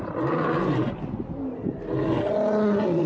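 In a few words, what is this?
lion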